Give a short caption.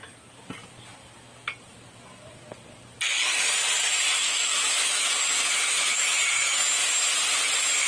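A few light metal clinks of hand tools.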